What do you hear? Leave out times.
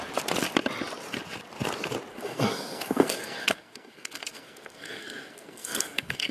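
Dry brush and twigs crackling, snapping and scraping as someone climbs up through thick, thorny scrub: an irregular run of sharp cracks and rustles.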